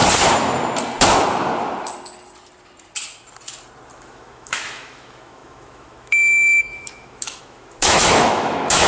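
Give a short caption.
A shot timer's start beep.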